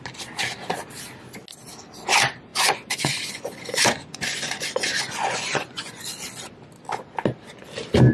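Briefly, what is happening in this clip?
Paper pages of a blank notebook being turned and riffled by hand: irregular crisp rustles and flaps, thicker in some stretches.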